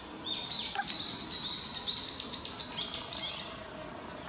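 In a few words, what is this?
bird nestlings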